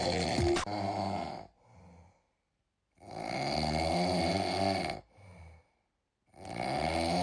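Snoring, in a slow rhythm: three long, loud snores about three seconds apart, each followed by a short, faint breath.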